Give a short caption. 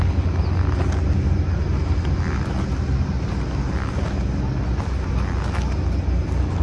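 A steady low engine drone.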